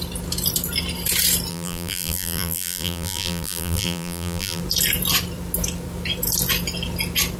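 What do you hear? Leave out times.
A person chewing a burrito close to the microphone: soft, irregular wet mouth clicks and smacks over a faint steady hum.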